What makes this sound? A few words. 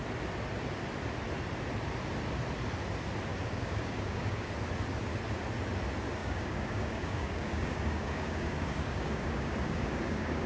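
ocean surf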